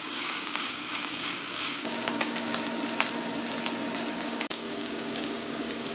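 Diced cold-smoked bacon ends sizzling as they fry in a hot pan, with scattered small pops. From about two seconds in, a faint steady hum runs underneath.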